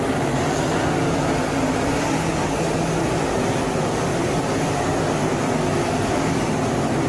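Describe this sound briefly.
Dirt Super Late Model race cars' V8 engines running at speed around the track, a loud, steady, dense engine noise from the field of cars.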